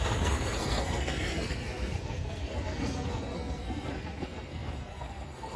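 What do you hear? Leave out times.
Freight train wagons rolling past, steel wheels rumbling and clattering on the rails.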